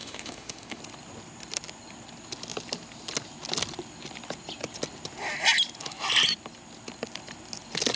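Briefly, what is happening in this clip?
Small birds feeding: frequent light taps and pecks, with short squeaky chirps a few times.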